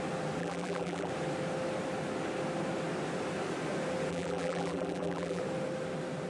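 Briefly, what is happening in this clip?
Air-O-Fan GB-36R airblast vineyard sprayer running, its PTO-driven steel axial-flow fan blowing air and spray into the vines. It makes a loud, steady rush of air with a constant whine.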